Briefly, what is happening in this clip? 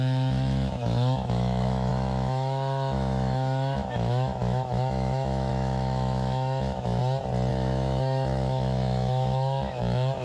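Gasoline chainsaw cutting coconut trunk wood into 2x2 lumber.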